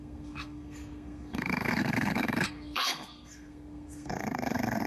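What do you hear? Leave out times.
Bulldog puppy growling in a string of short, irregular bursts, about a dozen in all, a few rising into sharp little yaps. A faint steady hum runs underneath.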